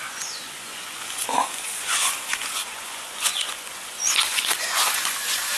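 Footsteps and handling rustle from someone walking outdoors between plant pots, a scatter of soft scuffs and light clicks with two sharp clicks about three-quarters of the way through.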